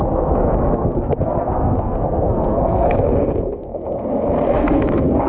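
Muffled underwater rush and gurgle of churning water and bubbles, heard through a submerged camera, with a short dip in level just before four seconds in.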